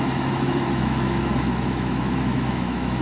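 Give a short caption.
JCB backhoe loader's diesel engine running as the machine works gravel, its pitch rising and falling.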